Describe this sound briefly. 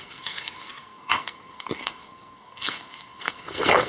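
A folding camp chair being set down and sat in: its nylon fabric rustles and crinkles and its metal frame clicks.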